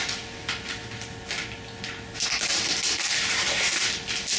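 Clear plastic shrink-wrap crinkling as it is peeled off a CD case: scattered rustles that get denser and louder in the second half.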